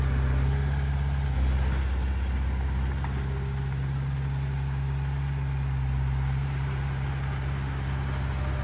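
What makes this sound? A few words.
bulldozer engine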